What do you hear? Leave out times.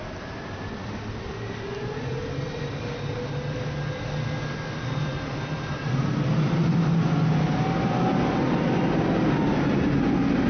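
Quad outboard motors on a center-console boat running, with a few rising tones as they are throttled.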